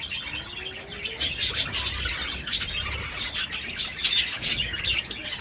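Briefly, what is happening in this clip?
Budgerigars chattering: a steady stream of many short chirps and squawks with no pause.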